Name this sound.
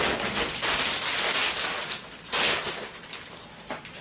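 plastic packaging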